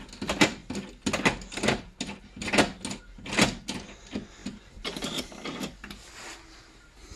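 Lock mechanism of a metal entrance door worked by hand: a quick series of sharp clicks and clacks as the thumb-turn and lever handle are turned back and forth, throwing the bolts and latch. The action is light and easy. The clicks thin out and fade near the end.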